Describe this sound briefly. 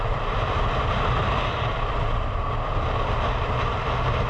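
A motorcycle engine running steadily while riding along, mixed with wind rushing past the camera's microphone.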